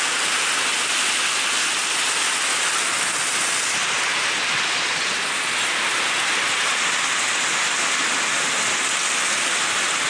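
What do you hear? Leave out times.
Heavy rain pouring down steadily on wet concrete pavement, an even, unbroken hiss.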